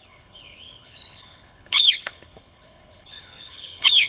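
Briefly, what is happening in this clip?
Indian ringneck parakeet calling: sharp, falling squawks one or two at a time.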